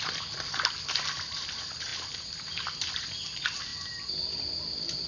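Insects shrilling in a steady high-pitched drone, growing louder a little after three and a half seconds in. Over it, irregular footsteps of barefoot walkers on wet mud, which fade out before the end.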